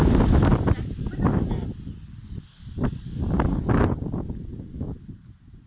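Wind buffeting the microphone in irregular gusts of low rumble, fading out near the end.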